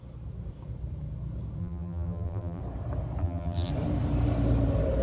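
Rumble of a passing road vehicle's engine, growing steadily louder, over a few faint clicks from the hand primer bulb of a diesel fuel filter being squeezed.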